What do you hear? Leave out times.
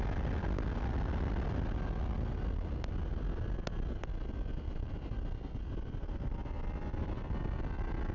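Kawasaki Ninja sport bike's parallel-twin engine running at a steady cruise, heard from the rider's seat under heavy wind buffeting on the microphone. The engine note drifts slowly up and down in pitch, with a few faint sharp clicks.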